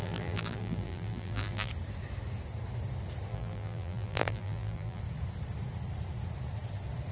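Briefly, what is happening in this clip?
Insects in grass drone steadily at a single high pitch, with a low rumble underneath and a few sharp clicks scattered through.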